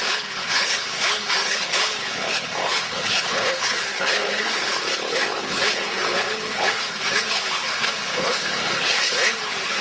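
Several small pit bike engines revving up and down over one another as they race around a dirt track.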